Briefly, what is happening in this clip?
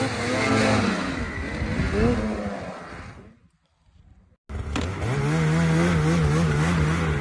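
Snowmobile engines revving, the pitch rising and falling with the throttle.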